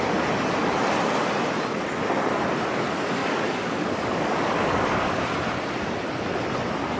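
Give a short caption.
Ocean surf.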